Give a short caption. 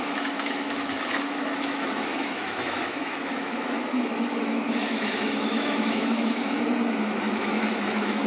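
Forestry harvester running steadily, its engine and hydraulics holding a constant drone, while the saw in its harvester head cuts through logs in several bursts.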